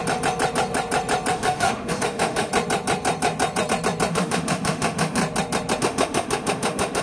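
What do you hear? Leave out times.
JCB excavator's hydraulic rock breaker hammering its chisel into rock.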